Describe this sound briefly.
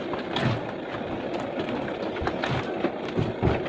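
Irregular clicks, taps and knocks of hands working on an opened washing machine: wires and hard plastic housing parts being handled and fitted back together, over steady background noise.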